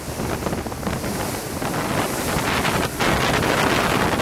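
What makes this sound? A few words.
wind and waves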